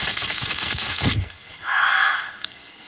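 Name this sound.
handling noise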